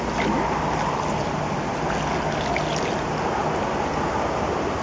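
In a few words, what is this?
ambience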